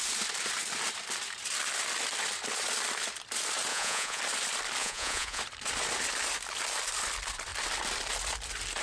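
Aluminium foil crinkling and crackling as it is folded and crimped by hand around a parcel of cut vegetables.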